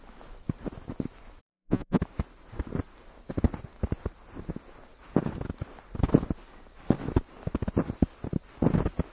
footsteps snow 0 degrees C
Footsteps on snow at 0 degrees C